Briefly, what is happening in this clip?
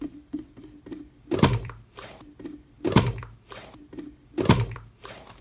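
Hands pressing and kneading slime, making sticky squelching clicks and pops as trapped air is squeezed out.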